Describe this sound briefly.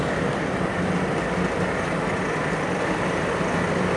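A column of Trabant cars with two-stroke twin-cylinder engines running at low speed, a steady mixed engine noise as they file past.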